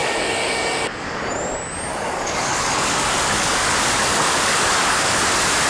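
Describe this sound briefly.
Electric motor and propeller of a Wing Wing Z-84 flying wing in flight, with rushing wind noise.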